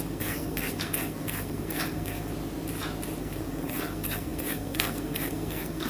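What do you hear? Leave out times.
Paintbrush stroking glue over a paper napkin laid on a terracotta pot, smoothing it down: faint, quick, repeated soft brushing strokes.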